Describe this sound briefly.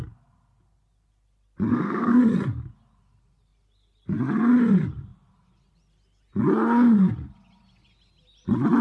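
A large animal roaring.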